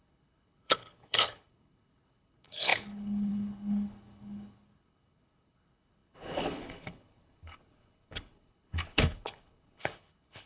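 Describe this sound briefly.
Kitchen knives clacking in a drawer as one is lifted out.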